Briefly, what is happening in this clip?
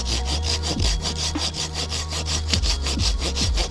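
Silky Pocketboy folding saw cutting through a dead, partly rotten branch with quick, regular rasping strokes. Its large teeth cut on the pull stroke only.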